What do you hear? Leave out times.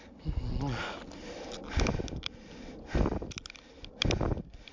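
A mountain biker breathing hard while the bike rattles and jolts over a rough sandy trail.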